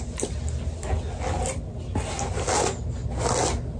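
Hairbrush strokes through long hair: a series of soft, brushy swishes, about one a second.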